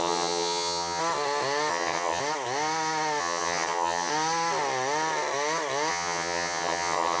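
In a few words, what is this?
chainsaw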